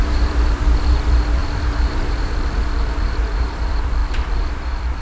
brandenbourg, graveyard, church bells
On the graveyard. The soundfield of the crickets on an early summer afternoon, a car passing by and then the hour bells of the church.
Brandenburg, Friedhof, Kirchenglocken
Auf dem Friedhof. Das Geräuschfeld der Grillen an einem frühen Sommernachmittag, ein Auto fährt vorbei und dann läutet die Stundenglocke der Kirche.
Brandenbourg, cimetière, cloches d'église
Dans le cimetière. Le bruit d’ambiance des grillons un après-midi du début de l’été, une voiture qui passe et enfin les cloches de l’église qui sonnent l’heure juste.
Project - Klangraum Our - topographic field recordings, sound objects and social ambiences
9 August 2011, 15:37